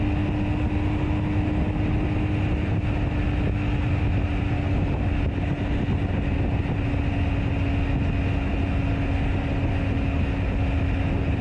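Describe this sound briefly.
BMW R 1250 GS Adventure's boxer-twin engine running at a steady cruise under way.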